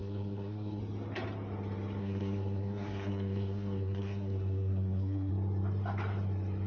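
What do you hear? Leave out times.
Komatsu PC200 hydraulic excavator's diesel engine running steadily under load while the bucket digs gravel.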